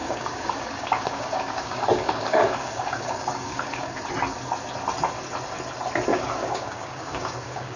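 A pot of thick onion-tomato gravy with green peas simmering and bubbling, many small pops over a steady hiss, while a spatula stirs through it. A couple of louder pops or knocks come about two seconds in.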